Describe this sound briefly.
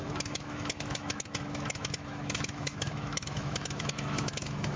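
Propeller engine of a vintage Avia B.H.5 light monoplane running as the aircraft taxis on grass, a steady rapid beat.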